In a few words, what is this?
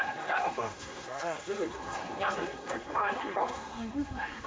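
dog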